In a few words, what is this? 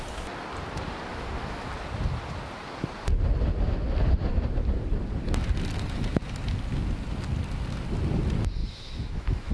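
wind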